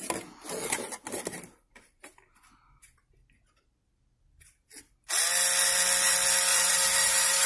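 Hands handling and pressing a plastic bottle cap onto a plastic half tube for about two seconds, then a pause, then a small electric motor spins up about four and a half seconds in and runs steadily.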